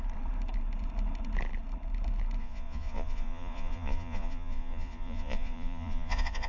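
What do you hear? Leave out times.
Wind rushing over the microphone and a mountain bike rattling and crunching down a rough gravel descent, with frequent sharp clicks and knocks.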